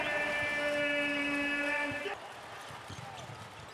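A sportscaster's long, drawn-out shout held on one high pitch, cutting off about two seconds in, over arena noise. Faint court squeaks follow.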